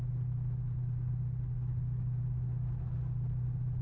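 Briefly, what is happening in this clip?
Cadillac CTS-V V8 drone from inside the cabin, cruising at highway speed with light throttle.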